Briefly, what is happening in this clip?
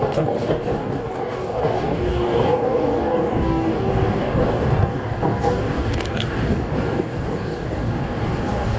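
Interior sound of a JR East E231 series suburban electric train with renewed traction equipment, running along the line. There is a steady hum from the traction equipment over the rumble of the car, with wheels clicking over rail joints.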